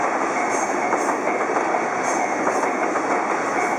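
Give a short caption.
Japanese level-crossing warning bell ringing in a steady, evenly repeated two-tone ding.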